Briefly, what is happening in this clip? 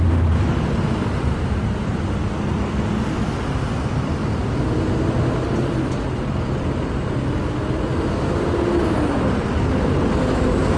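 Street traffic with a heavy vehicle's engine running.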